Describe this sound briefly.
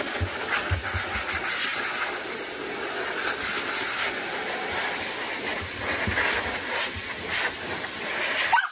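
Pet grooming blower (dog dryer) blowing air through its hose and nozzle onto a wet puppy's coat after a bath: a steady, loud hiss of rushing air.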